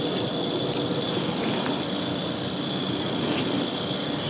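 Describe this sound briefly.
Small electric draught fan on the chimney of a coal-fired live-steam garden-railway locomotive, running with a steady whir to draw up the freshly lit coal fire.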